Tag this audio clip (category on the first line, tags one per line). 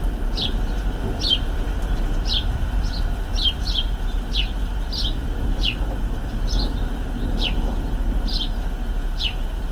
Soundscapes > Urban
field-recording
vibrations
wind
bird
geophone
contact-mic
door
urban
ambient
nature
storm
birds
rain
ambience
sound-design
weather
thunder
internal
thunderstorm
atmosphere